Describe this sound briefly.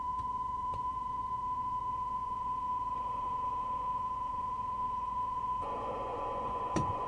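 A steady, pure test tone from the receiver audio of a Domico Convoy FM CB radio under sensitivity (SINAD) testing: the demodulated tone of a modulated test signal.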